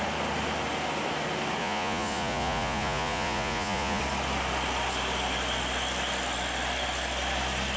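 Road traffic climbing a steep hairpin bend: a steady low diesel truck engine drone under continuous road noise. The engine sound grows stronger about one and a half seconds in as the truck draws close.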